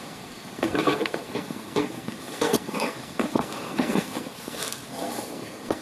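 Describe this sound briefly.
Scattered close-up handling noises: short rustles, light knocks and clicks of plastic parts and hands.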